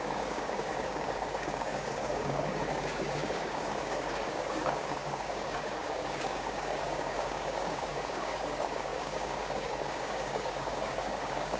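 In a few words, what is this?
water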